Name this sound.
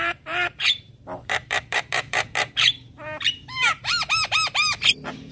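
myna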